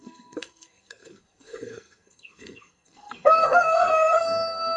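A rooster crows, a long, steady call that starts about three and a half seconds in and is the loudest sound. Before it there is faint knocking and scraping from a homemade hand pump drill boring into a metal plate.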